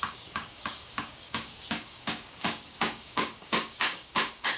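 Farrier's hammer striking horseshoe nails into a horse's hoof, a quick even series of sharp metallic taps at about three a second, growing somewhat louder.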